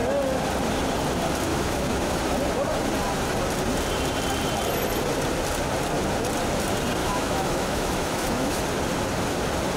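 Indistinct voices over a steady background hubbub, with a voice a little clearer in the first half second.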